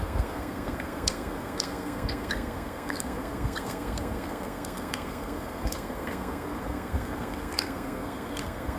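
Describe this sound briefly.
Close-up chewing and mouth sounds of someone eating lobster meat.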